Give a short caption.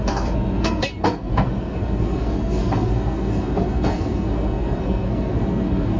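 Commercial kitchen wok range and exhaust hood running with a steady rumble.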